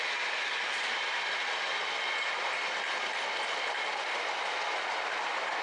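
Coaches of a passing railway test train rolling by on the track: a steady rush of wheels on rail, with a faint high ringing.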